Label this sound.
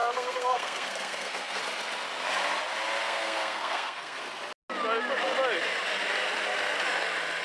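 race car engine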